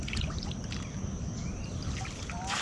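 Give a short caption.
Cast net (atarraya) landing on shallow estuary water.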